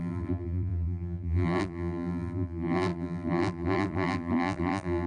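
Maserati GranTurismo's Ferrari-derived V8, exhaled through an X-pipe exhaust, idling and being blipped. One rev comes about one and a half seconds in, then about six quick throttle blips in a row, each rising and dropping back to idle.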